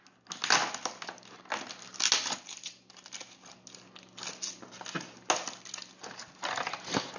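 Cardboard packaging held together with packing tape being worked open by hand: irregular scraping, rustling and crinkling of cardboard and tape.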